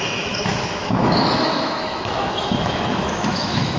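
Indoor futsal game: a ball kicked hard about a second in, with sneakers squeaking on the wooden court and footsteps, echoing in the gym.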